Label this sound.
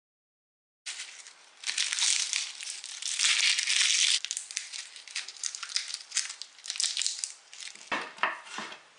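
knife chopping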